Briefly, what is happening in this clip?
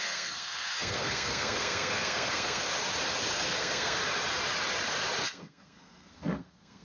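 LMS Ivatt Class 2MT steam locomotive 46512 starting a train.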